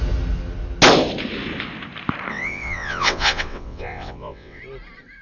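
A single shot from a Benelli Lupo bolt-action rifle in .300 Winchester Magnum about a second in, the loudest sound, ringing out as it echoes away. About two seconds later a high whinny-like call falls in pitch, followed by two sharp clicks and soft low voices.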